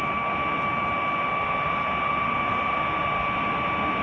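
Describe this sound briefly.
ATR 72-600 twin-turboprop (Pratt & Whitney PW127-series engines) on final approach, a steady propeller drone with a high whining tone.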